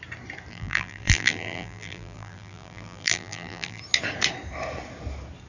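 Small plastic toy motorcycle being handled: a handful of sharp plastic clicks, the loudest about a second in, with light rubbing between them.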